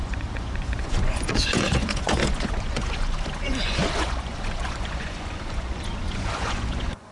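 Electric trolling motor on a Minn Kota–powered kayak running, a steady low hum that cuts off abruptly near the end. Two sharp knocks come about two seconds in.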